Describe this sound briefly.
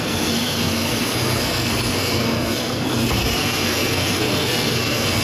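Steady machinery hum with an even air-noise hiss.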